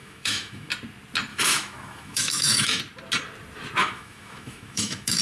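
Irregular sharp metallic clicks and clinks of small hardware being handled, about a dozen taps spread out and coming thicker near the end.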